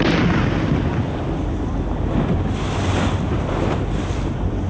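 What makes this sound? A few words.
cannon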